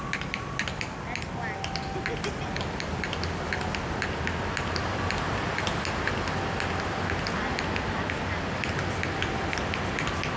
四號公園, Zhonghe Dist., New Taipei City - Exercise tap
Exercise tap, in the Park, Sony ECM-MS907, Sony Hi-MD MZ-RH1
New Taipei City, Taiwan, 16 February 2012